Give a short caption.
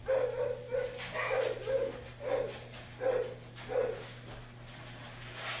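Dog barking.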